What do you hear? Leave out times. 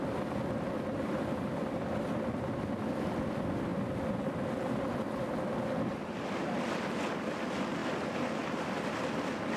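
Passenger boat's engine running steadily under way, a constant hum, with wind on the microphone and water rushing past the hull.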